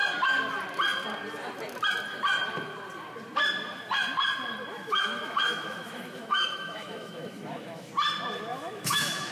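Shetland sheepdog barking while running an agility course: about a dozen short, high-pitched barks in irregular clusters.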